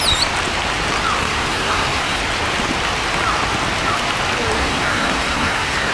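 Steady rain falling, an even hiss of drops on leaves and ground, with a few faint short chirps over it.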